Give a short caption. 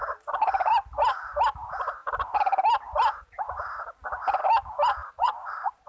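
White-breasted waterhen (dahuk) calling.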